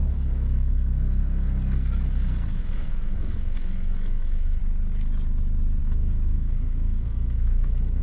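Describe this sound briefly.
Car engine running at low speed, heard from inside the cabin as the car is driven slowly over a grassy dirt track: a steady low hum.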